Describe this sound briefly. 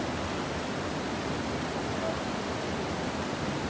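Shallow rocky river rushing steadily through rapids and small cascades of white water.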